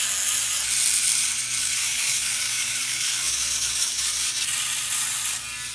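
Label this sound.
electric trimmer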